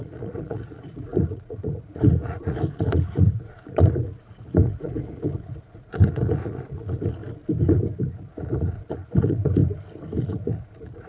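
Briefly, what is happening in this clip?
Kayak paddle strokes splashing in choppy water, the double-bladed paddle dipping on alternate sides, with wind on the microphone. The sound comes in uneven surges rather than a steady rhythm.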